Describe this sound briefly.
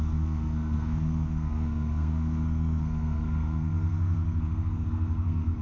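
Small boat's outboard motor running steadily under way.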